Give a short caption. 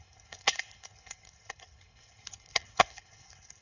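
Wood fire crackling: Finnish log candles, split logs burning from the top, giving off scattered sharp pops.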